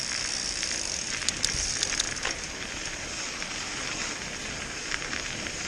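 Mountain bike rolling along a snowy trail: the steady noise of tyres on snow, with a few short sharp clicks about two seconds in.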